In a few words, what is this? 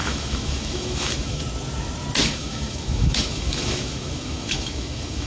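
chopping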